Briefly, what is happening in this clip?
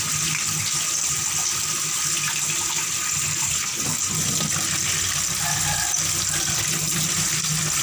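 Kitchen tap running a steady stream into a stainless steel sink, splashing over water spinach being rinsed, with now and then a light knock or clatter.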